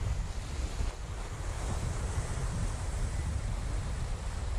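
Sea surf breaking and washing over shoreline rocks, with wind buffeting the microphone as a heavy low rumble.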